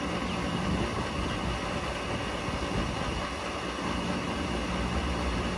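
Rooftop gas package unit's inducer draft motor running steadily after power-up, a steady mechanical hum with a rushing haze. This is the unit's pre-purge before the ignition attempt.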